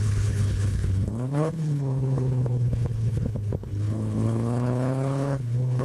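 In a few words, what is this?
car engine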